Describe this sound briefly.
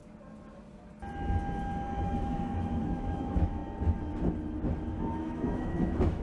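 Inside a tram car.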